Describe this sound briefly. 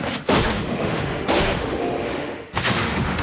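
A string of heavy, sudden blasts, each with a long fading rumble: the Chieftain tank's 120mm gun firing and its shell blowing up the Yugo car.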